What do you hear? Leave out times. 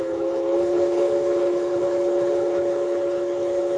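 Steam locomotive's chime whistle blowing a string of long blasts, a three-note chord with short breaks between them.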